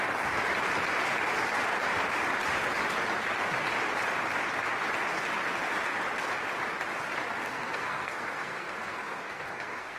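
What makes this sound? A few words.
applause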